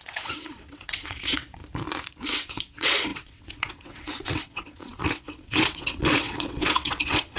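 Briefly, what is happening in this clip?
Close-miked crunchy biting and chewing of a burger: wet, crisp crunches coming in irregular runs, pausing briefly now and then.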